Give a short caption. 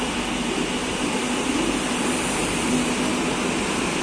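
Madrid Metro series 2000A electric train at an underground platform: a steady rumble and hum of the train.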